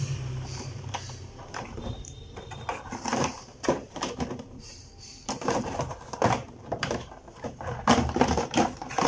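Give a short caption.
Hard plastic of a Beyblade stadium clicking and knocking as its clear plastic cover is handled and fitted onto the white stadium base.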